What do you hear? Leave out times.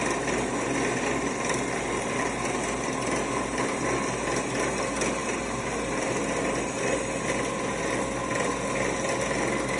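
Belt grinder running steadily, its abrasive belt grinding a pattern-welded (1084 and 15N20 Damascus) steel knife blade held against it.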